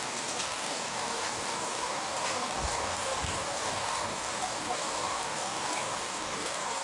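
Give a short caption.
Heavy tropical downpour falling steadily, a dense even hiss of rain with scattered sharp drop ticks close by, without thunder or wind.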